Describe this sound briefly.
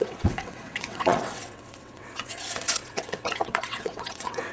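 Dog eating watermelon from a hand: irregular wet chewing, smacking and slurping clicks.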